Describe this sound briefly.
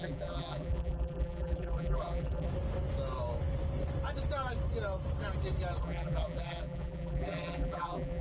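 Semi truck driving at highway speed, heard inside the cab: a steady low engine and road rumble with a steady mid-pitched whine over it, and indistinct voices talking throughout.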